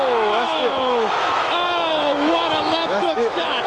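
Raised, excited voices shouting over one another, their pitch high and sliding up and down, as a boxer goes down from a knockout punch.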